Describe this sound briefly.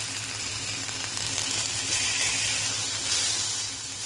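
Oiled, salted tomato halves sizzling steadily on a hot tawa, with a wooden spatula scraping now and then as they are turned over.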